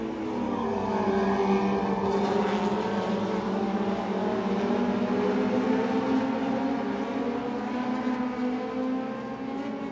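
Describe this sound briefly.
A pack of short-track stock cars racing past, several engines at high revs with their pitches gliding up and down as the cars go by. The sound swells as the field passes.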